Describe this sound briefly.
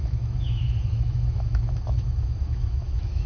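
Outdoor ambience in which a steady low rumble is the loudest sound, under a steady high hum.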